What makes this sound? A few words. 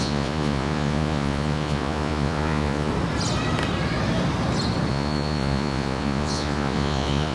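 bird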